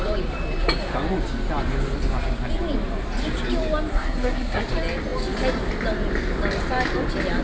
Taipei city, Taiwan - Railway platform
Taipei Main Station, Railway platform, Binaural recordings
Běipíng West Rd, 3號台北車站旅遊服務中心, 24 June 2012